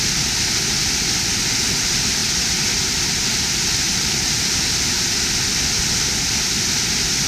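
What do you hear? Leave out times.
Waterfall: water pouring onto rocks in a steady, unbroken rush.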